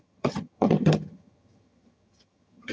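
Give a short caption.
A bunch of fresh coriander shaken by hand, its leaves and stems swishing in a quick run of about eight short rustles.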